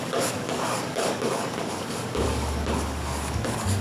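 Chalk writing on a small blackboard: a run of short, irregular scratching strokes as a word is written out.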